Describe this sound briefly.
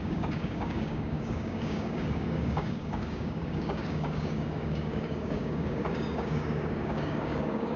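Passenger train coaches rolling past at close range: wheels clattering over the rail joints, with a steady low hum under the rolling noise.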